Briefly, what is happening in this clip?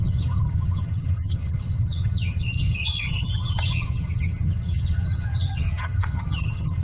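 Outdoor ambience: a steady high-pitched drone of insects, with scattered short bird chirps over a low rumble.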